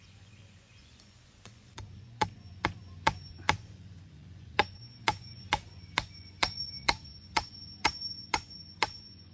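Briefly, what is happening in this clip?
Hammer blows fixing barbed wire to a thin tree trunk.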